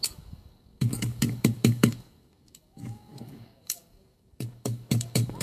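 Locking pliers breaking apart a sand-and-cement casting mould on concrete: quick runs of sharp clicking knocks and crumbling grit, in several bursts with short pauses between.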